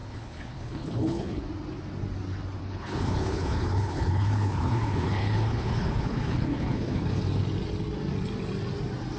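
A motor vehicle running, with a steady low engine or motor hum over road noise. The noise grows brighter about two and a half seconds in, and the hum rises slowly in pitch near the end, as when the vehicle speeds up.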